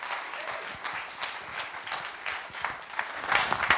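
Audience applauding in a hall, a dense patter of hand claps.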